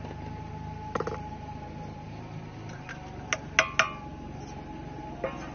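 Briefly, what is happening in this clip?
Hand-held grinding stone knocking and scraping on a flat stone slab (sil-batta): scattered single knocks.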